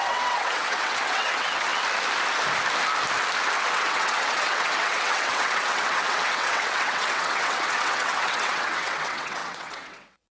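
Audience applauding steadily, fading out about nine and a half seconds in and then cutting to silence.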